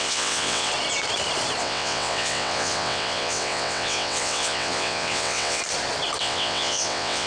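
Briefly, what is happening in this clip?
Forest ambience: scattered short bird calls over a steady hiss, with a few sharp cracks.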